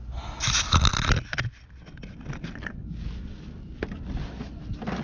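Metal scraping and rattling at the rusty exhaust under the truck. A loud crackling burst starts about half a second in and lasts about a second, then gives way to softer scrapes and ticks.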